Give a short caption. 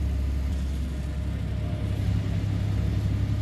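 Boat engine running with a steady low drone, with a few faint clicks over it.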